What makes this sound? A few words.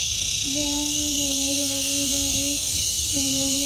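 insects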